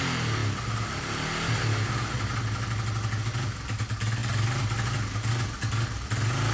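Yamaha Bear Tracker 250 quad's single-cylinder four-stroke engine running with its rebuilt carburettor, the revs rising and falling, with some rattling clatter about halfway through.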